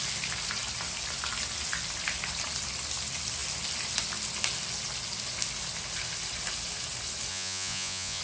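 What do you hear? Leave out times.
Fish steaks shallow-frying in hot oil in a wok: a steady sizzle with fine crackles and spatters.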